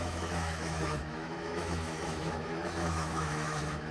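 Electric grinder with a sanding pad running steadily while it abrades a concrete fountain's surface: a steady motor hum over the hiss of abrasive paper on concrete.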